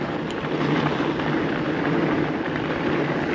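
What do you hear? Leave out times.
Fat bike tyres rolling fast over packed snow on a downhill: a steady humming, rushing noise with wind on the microphone mixed in.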